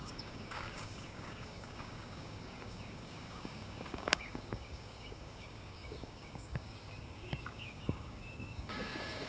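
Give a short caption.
Footsteps walking along an outdoor path.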